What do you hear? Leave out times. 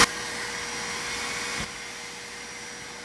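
Handheld cordless vacuum with a hose attachment running steadily, sucking cutting debris out of a freshly cut vent opening in the RV wall.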